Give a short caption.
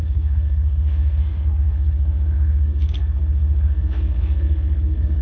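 Diesel-hauled intermodal freight train approaching and passing close by.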